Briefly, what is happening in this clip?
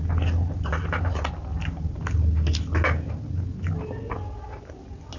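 A person chewing a mouthful of rice and cooked vegetables close to a clip-on microphone, with small clicks from the mouth and from fingers mixing food on a steel plate.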